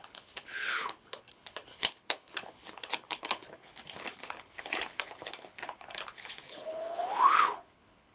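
Clear plastic bag crinkling and crackling as a cassette player is worked out of it by hand. Near the end comes a short rising squeak.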